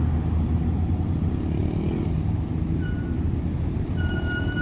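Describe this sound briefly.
Street traffic: cars and motorbikes passing, with wind rumbling on the microphone.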